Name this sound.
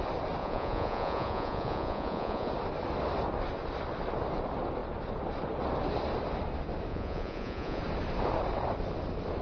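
motorcycle wind noise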